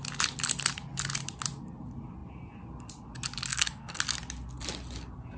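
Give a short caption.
Plastic wrappers of wrapped candies crinkling as they are handled in the fingers. It comes in two bouts.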